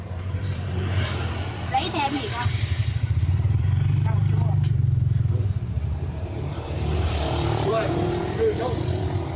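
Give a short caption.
Busy street traffic.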